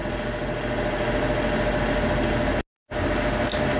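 Steady room tone with a faint steady hum and no distinct events, cut off to total silence for a fraction of a second just before three seconds in.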